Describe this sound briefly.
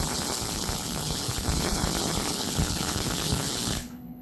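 A wire-feed welder's arc crackles and hisses steadily as a continuous bead is run on steel gussets on a mower deck support.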